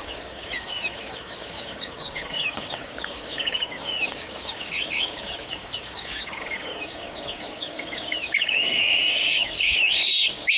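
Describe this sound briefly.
Steady high-pitched insect chorus from the bush.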